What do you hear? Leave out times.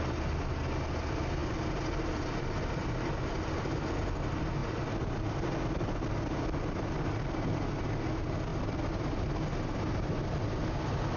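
Steady loud road and wind noise from inside a vehicle cruising at highway speed, with a low engine hum beneath it.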